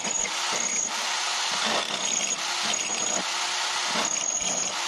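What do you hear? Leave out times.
Benchtop drill press running as it drills into a metal plate held in a vise.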